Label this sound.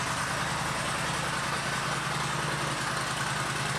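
motorcycle engine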